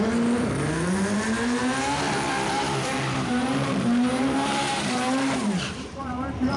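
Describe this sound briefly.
Car engine revving hard during a burnout, its pitch climbing and falling again and again, over the hiss and squeal of spinning rear tyres.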